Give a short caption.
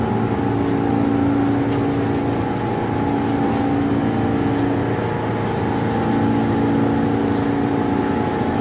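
A New York City subway train standing at a station platform with its doors open, giving off a steady mechanical hum and whir.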